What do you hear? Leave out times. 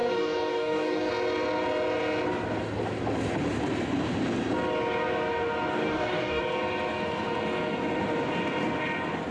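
Norfolk Southern freight train rolling past, its boxcars, tank cars and hoppers making a steady rumble and clatter on the rails. The diesel locomotive's air horn sounds two long blasts.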